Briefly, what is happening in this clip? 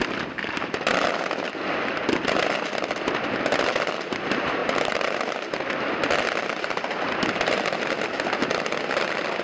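Fireworks display going off in a continuous barrage: dense crackling with many sharp cracks and pops in quick succession, loud and unbroken.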